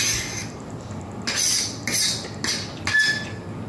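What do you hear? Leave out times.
A metal fork scraping and clinking against a dinner plate in several short strokes as food is gathered.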